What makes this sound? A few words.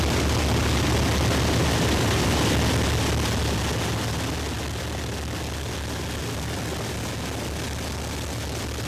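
aircraft engine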